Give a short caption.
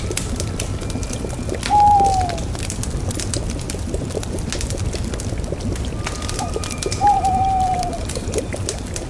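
Layered woodland ambience: an owl hooting.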